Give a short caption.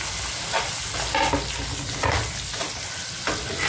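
Sugar syrup bubbling at the boil in a non-stick pan, with a steady sizzle, as fried bread pieces are added and stirred in with a steel spoon; the spoon knocks against the pan a few times.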